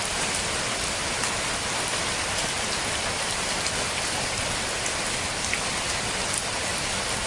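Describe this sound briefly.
Steady rain falling on leaves and ground, with a few sharp ticks scattered through it.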